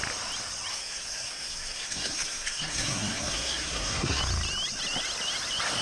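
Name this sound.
hippo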